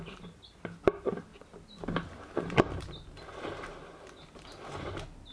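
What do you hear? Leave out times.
Plastic knocking and rubbing as a clear plastic bottle and a plastic paint-bucket lid are handled.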